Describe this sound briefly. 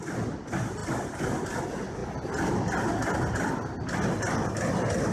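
Amada Pega 367 CNC turret punch press, a 30-ton eccentric-driven mechanical press, punching sheet metal in a rapid run of thudding strokes.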